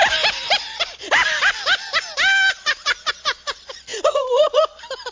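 High-pitched laughter: a quick run of short giggling cackles, with one held squeal about two seconds in.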